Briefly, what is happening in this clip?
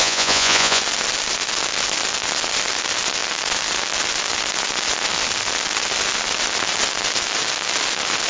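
Steady hiss and crackle of an old film's blank soundtrack.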